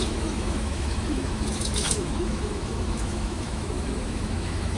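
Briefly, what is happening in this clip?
A thin stream of water runs steadily from the spout of a shrine purification fountain (temizuya), splashing into a metal ladle and the stone basin.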